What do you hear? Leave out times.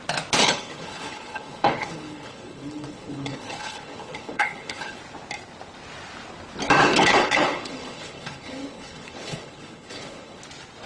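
Chopped Swiss chard being pushed off a plate into a pan of simmering curry: scattered clinks and scrapes of plate and pan over a faint sizzle.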